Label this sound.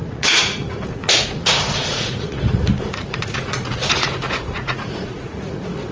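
LEGO gun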